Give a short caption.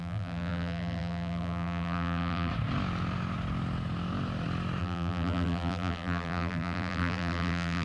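Dirt bike engine working up a rocky hill climb, growing steadily louder as it approaches.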